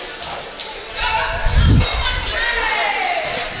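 A basketball dribbling on a hardwood gym floor during live play, with a heavy low thump about two seconds in and voices and shouts from players and the crowd underneath.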